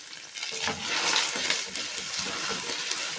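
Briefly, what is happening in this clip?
Chopped onions with garlic and ginger paste sizzling in hot oil in a steel pan, stirred with a wooden spoon.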